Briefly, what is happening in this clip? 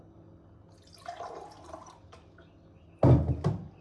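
Brine dripping and splashing as a fermented dill pickle carrot is lifted out of the jar.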